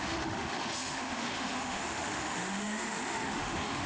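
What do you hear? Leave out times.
A 2010 DaDee Scorpion automated side-loader garbage truck at work, its diesel engine running steadily with rising whines as it revs to drive the hydraulic arm. Short air-brake hisses and sharp knocks come several times as carts are handled.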